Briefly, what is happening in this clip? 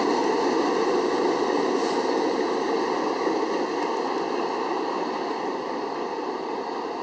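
R68-series New York City subway train standing at the platform with a steady electrical hum.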